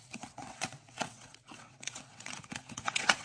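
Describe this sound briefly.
Hands tearing and crinkling packaging during an unboxing, with sharp clicks and taps scattered through it and a steady low hum underneath.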